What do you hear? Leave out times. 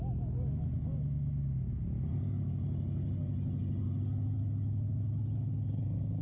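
Polaris Sportsman XP 1000 ATV engine running under load, its pitch rising and falling as the throttle is opened and closed.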